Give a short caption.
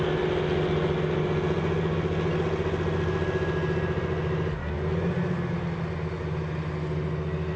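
John Deere 8530 tractor's six-cylinder diesel engine working steadily under load as it pulls a seven-furrow plough through the soil.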